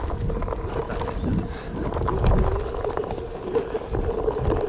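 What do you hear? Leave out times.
Electric one-wheeled board's hub motor giving a steady whine as it rides over a dirt trail.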